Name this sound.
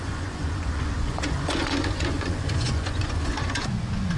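eggshell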